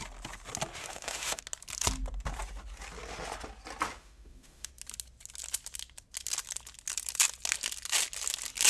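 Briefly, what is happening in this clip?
Trading card packs being torn open and their wrappers crinkled.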